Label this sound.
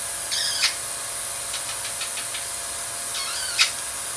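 parrot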